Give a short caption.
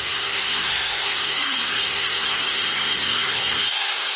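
Electric drill boring holes into the wooden stile of a door, the motor running steadily under load.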